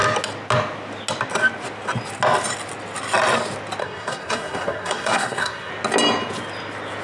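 Thin sheet-steel shell of a Honda EU2000i generator muffler being pried open with a flat metal blade: irregular metallic clinks, scrapes and clanks, a few of them ringing briefly.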